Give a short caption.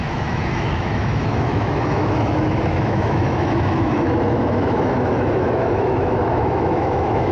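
Boeing 767-300's twin jet engines running at low taxi power: a steady rumble with a thin high whine above it, swelling a little now and then.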